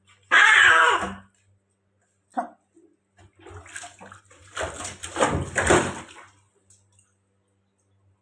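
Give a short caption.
A white cat meowing loudly in protest at being bathed, four separate drawn-out meows that fall in pitch. Between them come stretches of splashing water and the rubbing of wet fur in the sink.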